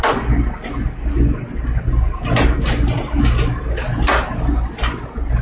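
Sharp plastic clicks and knocks, about six spaced irregularly, as the controls and body of an Audio-Technica AT-LP60XBT belt-drive turntable are pressed and handled. The platter is not turning because its drive belt has come off. A low steady hum runs underneath.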